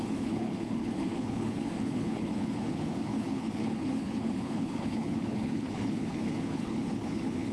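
Steady low cabin rumble inside a Boeing 777-300ER as it taxis on the ground, its engines running at taxi power.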